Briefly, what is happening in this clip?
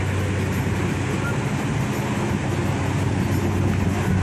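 A river cargo ship's engine running with a steady low drone, under an even hiss.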